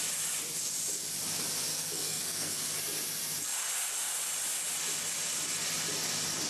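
Hissing spray from the nozzle that rinses the teat-cleaning brushes of a Lely Astronaut milking robot. It grows fuller about three and a half seconds in, over a steady low machine hum.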